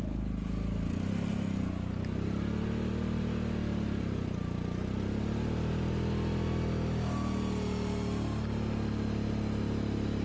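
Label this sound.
UTV engine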